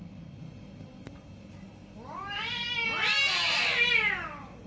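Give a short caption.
Two orange domestic cats yowling at each other in an angry standoff.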